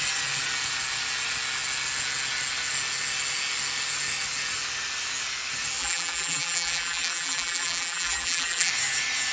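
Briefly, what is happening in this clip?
Angle grinder running with its disc cutting and grinding into leaf-spring steel, a loud steady high-pitched grinding.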